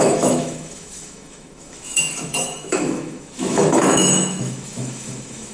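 Spoon clinking a few times against a ceramic mug, with two louder handling sounds near the start and about three and a half seconds in.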